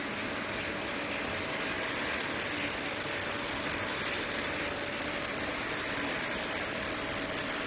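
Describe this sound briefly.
Dry pet food production line machinery running: a steady, even mechanical hum and whir with a faint steady tone, no pauses or sudden noises.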